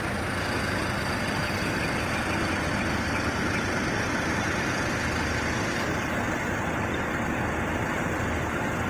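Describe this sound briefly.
Steady outdoor background noise with a low vehicle-engine hum, as picked up by a smartphone's built-in microphone while filming.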